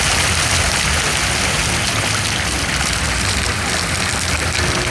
Siemianowice Śląskie, market square, but no market takes place here. Sound of the fountain
(Sony PCM D50)